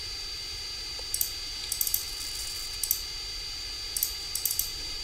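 Computer mouse clicking: scattered short clicks, some singly and some in quick pairs, over a faint steady hiss with a thin high whine.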